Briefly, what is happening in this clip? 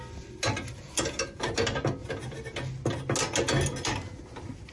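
Irregular metallic clicks, scrapes and rattles of a wrench and fittings at a gas boiler's pilot burner assembly, as the pilot gas tubing and thermocouple are loosened and the burner is worked free.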